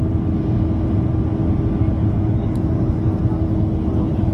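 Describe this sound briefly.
Steady cabin drone of a Boeing 737-800 climbing out after take-off, heard from a window seat beside the CFM56 turbofan: deep engine rumble and air rush with a steady hum running through it.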